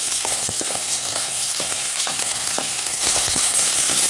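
Chopped garlic sizzling in hot oil in a wok, with scattered sharp crackles, as a spatula stirs it; the sizzle grows brighter and a little louder about three seconds in.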